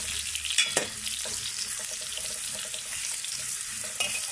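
Sliced onions and ginger-garlic paste sizzling steadily in hot oil in a metal pot while they are stirred with a slotted metal spatula, the onions being fried until they turn reddish-brown. A few sharp scrapes and clicks of the spatula on the pot come about a second in and again near the end.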